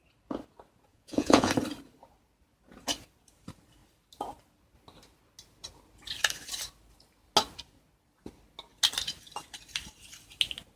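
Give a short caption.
Irregular clicks, light taps and brief rustles as monofilament fishing line is pulled off a spool and strung back and forth across the metal hooks of a wooden line-tensioning board.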